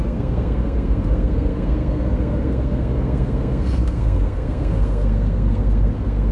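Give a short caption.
Engine and road noise inside a moving van's cabin.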